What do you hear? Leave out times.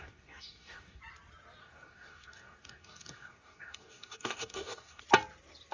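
Farmyard fowl calling amid scattered knocks and clattering.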